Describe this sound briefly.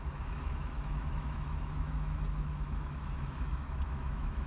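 Vehicle engine idling, heard from inside the parked cab as a steady low rumble.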